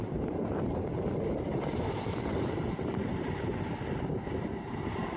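Kobelco SK210LC-10 long-reach excavator running as it swings its long boom around, a steady diesel engine sound with faint knocks. The sound cuts off abruptly near the end.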